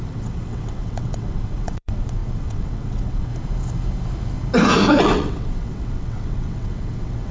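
A single short cough about four and a half seconds in, over a steady low hum of room tone.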